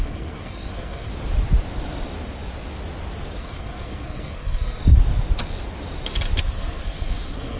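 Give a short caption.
Fly rod and reel being handled and cast.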